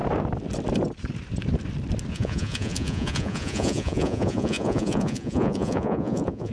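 Mountain bike clattering and rattling over rough sandstone slickrock and gritty dirt, with many quick irregular knocks from the tyres and frame over rock steps, under steady wind buffeting on the microphone.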